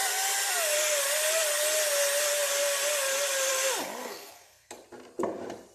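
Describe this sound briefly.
Handheld power tool working on the cast-iron deck of a bare 5.0L Ford V8 block, cleaning it ahead of an acid wash.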